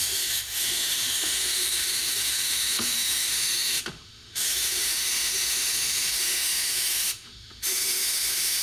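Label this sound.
aerosol spray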